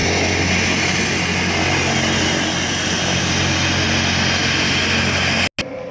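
Agusta A109-type light twin helicopter on the ground, its turbines and rotor running with a loud, steady whine and rush. About five and a half seconds in, the sound cuts off sharply. It resumes much quieter, with a slowly falling whine as the machine winds down.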